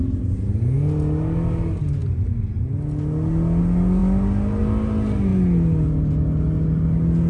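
BMW E90 engine through an aftermarket split dual exhaust, heard from inside the cabin while driving. The note rises and falls as the car pulls away and eases off, drops in pitch about two seconds in and again about five seconds in, then holds steady.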